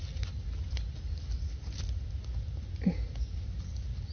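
Scattered small clicks and crackles of forest-floor litter being handled, over a steady low rumble on the microphone, with a brief voice sound about three seconds in.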